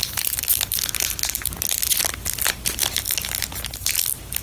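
Foil Pokémon trading-card booster pack wrapper crinkling and crackling as it is torn open and handled by hand, a dense, irregular run of sharp crackles.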